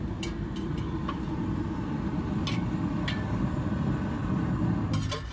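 Sharp metal clinks of a steel ladle and utensils at a street-food griddle, a handful scattered through and a quick cluster near the end, over a steady low noise.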